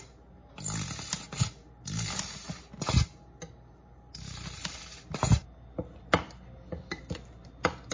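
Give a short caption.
Metal spoon stirring thick chili seasoning paste in a bowl.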